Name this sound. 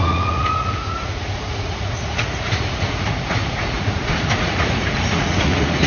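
siren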